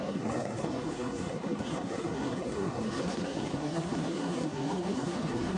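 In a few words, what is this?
freight train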